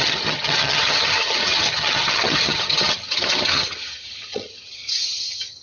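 Granulated sugar tipped from a bowl onto cooked grated-carrot halwa in a kadhai, a gritty rustling patter lasting about four seconds, then a few softer scrapes.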